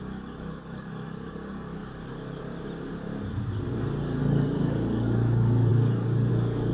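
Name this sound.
vehicle engine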